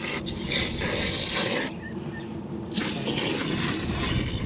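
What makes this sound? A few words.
aerosol can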